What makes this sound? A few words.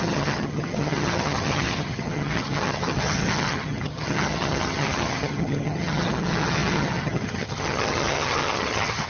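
skiing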